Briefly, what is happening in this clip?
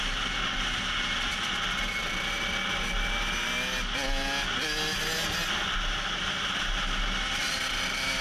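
KTM 85 SX two-stroke engine under way, revs climbing sharply several times and sagging between, with a dense rushing noise from wind on the helmet-mounted microphone.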